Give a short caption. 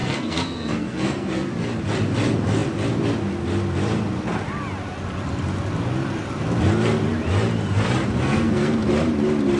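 Demolition derby minivans' engines revving hard, their pitch rising and falling again and again, with short sharp cracks among them.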